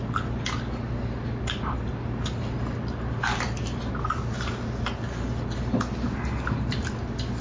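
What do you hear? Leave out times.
Peeling and eating raw hollow green plant stalks: scattered crisp snaps and tearing as the skin is stripped off by hand, mixed with crunchy chewing.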